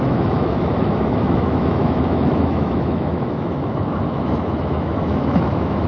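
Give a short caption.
Steady low rumble of a small general cargo ship passing close by: its engine and the rush of its bow wave.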